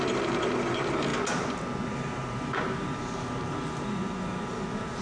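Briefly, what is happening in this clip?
Gear-head lathe headstock running with a steady gear hum.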